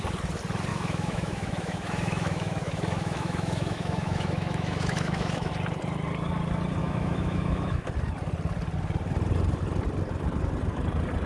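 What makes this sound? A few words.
motorcycle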